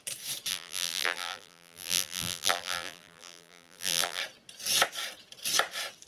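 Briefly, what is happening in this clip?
Kitchen knife shredding a red cabbage on a wooden cutting board.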